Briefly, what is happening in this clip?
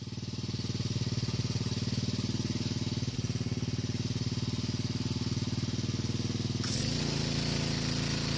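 Pressure washer engine running steadily.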